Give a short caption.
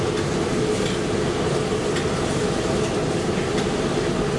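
Metal spatula scraping and clanking against a steel wok as rice noodles are stir-fried, over the steady roar of a high gas burner flame.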